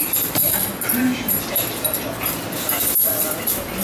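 A dog playing with a toy on carpet, its collar jingling again and again as it moves, with a few light knocks.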